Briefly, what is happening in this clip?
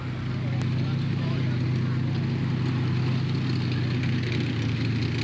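M4 Sherman tank driving across a field.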